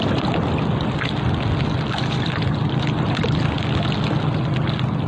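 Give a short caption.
Steady wash of water and wind around a small wooden outrigger boat at sea, with scattered light ticks and taps.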